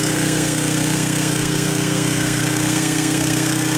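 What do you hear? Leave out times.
Wolf ride-on garden tractor's engine running steadily as the tractor drives off across the lawn, towing a trailer.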